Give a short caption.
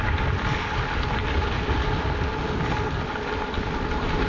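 Wind rushing over a bicycle-mounted camera's microphone, with the bicycle's tyres rolling on a gravel road.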